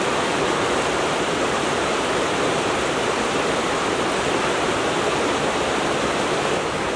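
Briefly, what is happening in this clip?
River water rushing steadily over rocks and around a stone bridge pier: a fast, shallow stretch with white water.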